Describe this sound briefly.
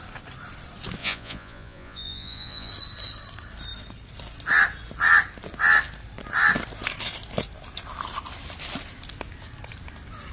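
A hand squelching and splashing in muddy, waterlogged soil.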